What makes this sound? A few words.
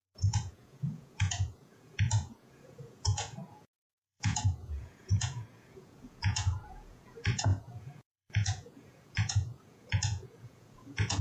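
computer mouse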